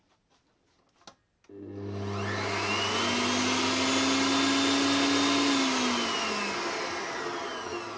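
Bosch MUM8 stand mixer: a couple of small clicks from the rotary selector knob, then the motor and whisk whir up to speed about one and a half seconds in, run steadily for a few seconds, and wind down on their own with a falling whine. This is the fault in which the mixer runs for only a few seconds whatever the knob position.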